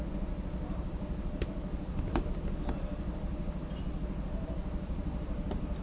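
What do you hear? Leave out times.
A sheet of glass being handled on a workbench: a few knocks and clinks.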